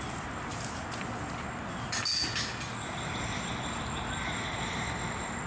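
Disc golf disc striking the chains of a basket: a short metallic jangle with a quick second clink about two seconds in, against a steady outdoor hiss.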